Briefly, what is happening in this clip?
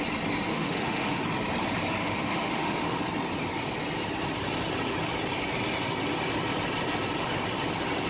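Bell 206 helicopter's turbine engine and rotor heard from inside the cabin in flight: a steady, unbroken drone.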